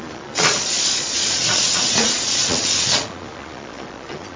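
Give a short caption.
Aerosol cooking spray hissing onto a metal baking tin in two sprays.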